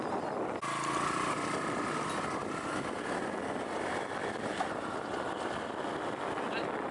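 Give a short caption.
Steady rushing and rumbling of a vehicle moving along a gravel road, with wind on the microphone.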